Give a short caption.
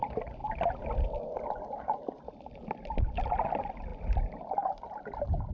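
Underwater sound picked up by a submerged action camera: muffled water sloshing with many irregular clicks and crackles.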